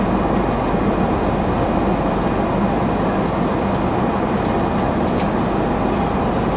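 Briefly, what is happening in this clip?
Steady cabin noise of a Boeing 777-200ER in flight: the even hum of the engines and airflow, with a few faint clicks.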